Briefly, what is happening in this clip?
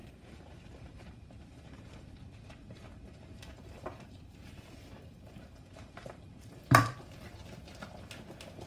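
Banana fritter batter being stirred in a plastic mixing bowl.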